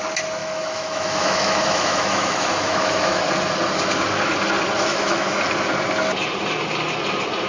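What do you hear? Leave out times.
Electric lock forming machine running, its rollers forming a galvanized steel strip into a seam profile.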